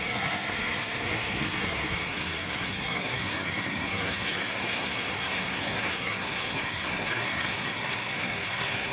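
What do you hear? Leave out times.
Tractor engine running steadily under load while pulling a rotary cutter (brush hog) that is mowing, its spinning blades chopping grass and brush.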